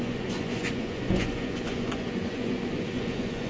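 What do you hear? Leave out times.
Plastic door trim panel being handled and pressed into place on a van door: scattered clicks and knocks.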